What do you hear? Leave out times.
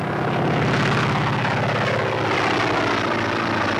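Piston-engined Navy fighter planes diving and passing low, one after another, their engine pitch falling as each goes by.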